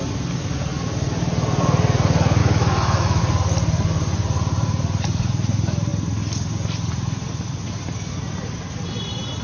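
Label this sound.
insect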